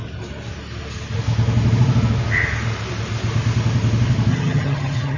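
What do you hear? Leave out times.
An engine running with a low, even rumble that swells and fades several times.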